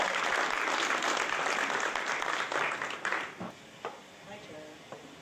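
Audience applauding, dying away about three and a half seconds in and leaving faint voices.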